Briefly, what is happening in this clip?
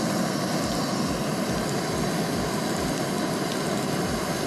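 MSR PocketRocket canister gas stove burning at full flame: the steady hiss and rush of the burner, close up. It shifts abruptly in level and tone a few times.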